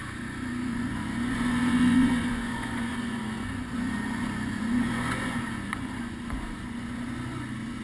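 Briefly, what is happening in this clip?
Can-Am Outlander ATV engine running under way, its revs rising and falling as it is ridden.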